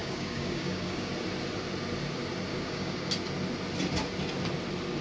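Steady hiss of a gas hob burner under a lidded wok of braising liquid simmering, with a few light clicks about three to four and a half seconds in.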